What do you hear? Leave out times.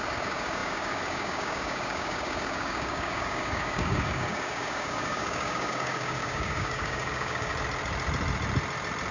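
New Holland T7.210 tractor's six-cylinder diesel engine idling steadily.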